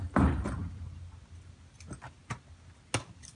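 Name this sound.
footsteps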